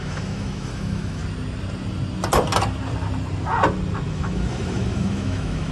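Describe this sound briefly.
Mack RD688S dump truck's diesel engine idling steadily.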